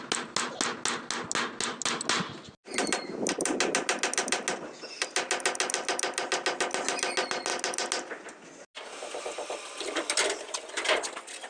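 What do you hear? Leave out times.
A hammer tapping rapidly and evenly on sheet-metal roof flashing.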